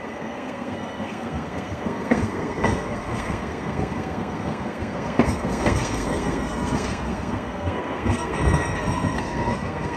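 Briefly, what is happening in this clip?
A light rail tram passing along the street.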